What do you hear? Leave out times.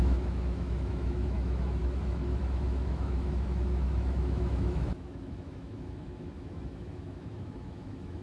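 Passenger ferry under way: a steady low engine drone with water rushing along the hull.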